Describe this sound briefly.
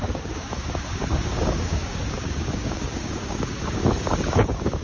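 Strong, gusty storm wind buffeting the microphone in a loud, unsteady low roar, from the thunderstorm driving a nearby tornado.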